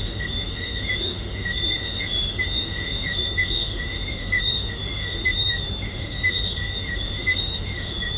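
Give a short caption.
A dense chorus of small frogs calling, many short high chirps overlapping without pause in two pitches, one high and one higher.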